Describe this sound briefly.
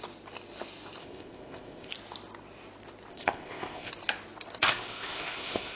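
A person eating rice from a ceramic bowl with chopsticks: chopsticks clicking against the bowl and chewing.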